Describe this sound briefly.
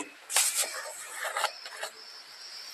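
Insects trilling in a steady high band.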